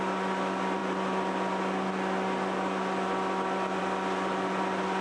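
Blower door fan running steadily, a constant hum with one strong steady tone, holding the house depressurised to 50 pascals for the air-leakage reading.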